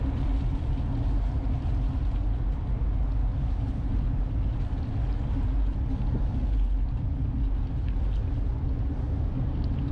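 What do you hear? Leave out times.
Wind noise on a bike-mounted action camera's microphone while cycling, with road noise and a steady hum throughout.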